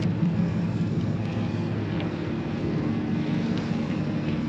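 Steady low engine hum of a nearby ship in harbour, with light wind noise on the microphone and a single sharp click about a quarter second in.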